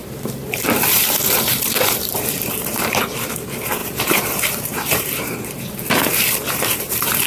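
Thin disposable plastic food-handling gloves crinkling faintly as gloved hands move and grip food, with a few sharper crackles.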